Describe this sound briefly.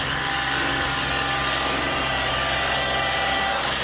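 John Deere 3038E compact tractor's diesel engine running steadily while the front loader bucket works at a tree stump, digging into the dirt and roots.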